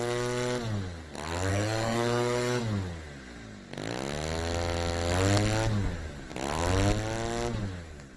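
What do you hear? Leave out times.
Homelite 30cc two-stroke leaf-blower engine, converted for RC aircraft with a gutted muffler and welded-on pipe, turning an 18x6 propeller. It opens with a sudden loud blast.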